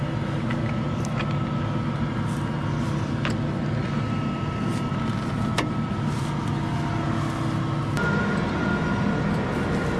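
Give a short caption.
A John Deere combine's diesel engine running steadily at close range, with a steady low hum and occasional light clicks.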